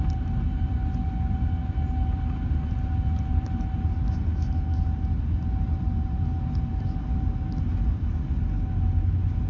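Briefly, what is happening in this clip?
Cabin noise of a Boeing 747-8 rolling on the ground, heard from a window seat on the upper deck. A loud, steady low rumble from the wheels and airframe runs under a steady high whine from its GEnx engines.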